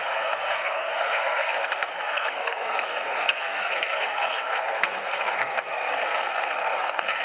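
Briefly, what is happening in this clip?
Skateboard wheels rolling over pavement in a steady rough roar, heard thin and without bass through a camcorder's small playback speaker, with a few faint clicks.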